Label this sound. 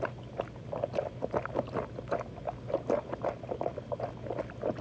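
mud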